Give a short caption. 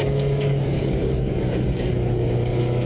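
Subaru rally car's flat-four engine pulling hard at speed, heard inside the cabin.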